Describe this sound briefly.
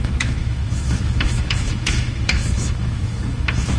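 Chalk tapping on a blackboard while writing letters and an arrow: a dozen or so short, sharp, irregularly spaced taps over a low steady hum.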